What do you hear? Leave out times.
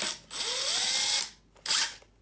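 Small handheld electric screwdriver motor whirring in short runs, the pitch rising as it spins up, with brief blips and a few handling knocks: screws being driven out of a server power supply's handle and bracket.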